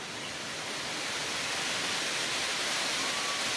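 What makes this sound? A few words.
ambience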